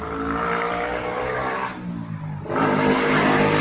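A passing motor vehicle's engine accelerating with rising pitch. It dips briefly near the middle, then climbs again and is loudest near the end.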